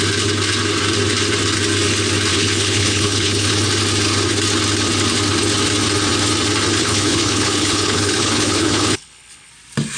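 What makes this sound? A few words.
drill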